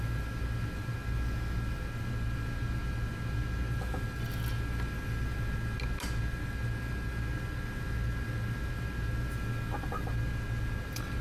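A steady low hum with a faint high whine underneath, broken by one sharp click about five and a half seconds in and a few fainter ticks.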